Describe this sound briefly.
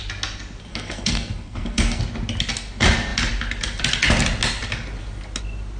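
Camera being mounted and adjusted on a tripod head: a scatter of small plastic-and-metal clicks and taps.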